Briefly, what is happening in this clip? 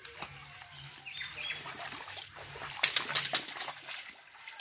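Bare feet splashing through shallow muddy water in a run of irregular splashes.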